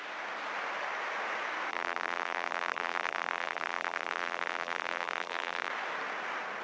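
Large audience applauding steadily, swelling about half a second in and easing off near the end.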